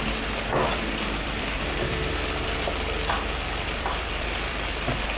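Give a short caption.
Kitchen knife slicing a lemon into rings on a plastic cutting board.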